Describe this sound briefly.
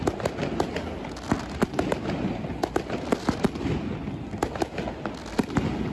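Aerial fireworks bursting overhead: a dense, continuous run of bangs and crackles.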